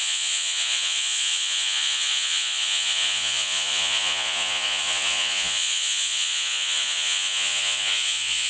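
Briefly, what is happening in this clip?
Narrow-gauge steam tank locomotive No. 403 hissing steadily as steam blows from its cylinder drain cocks while it moves slowly.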